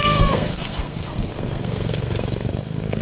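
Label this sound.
cat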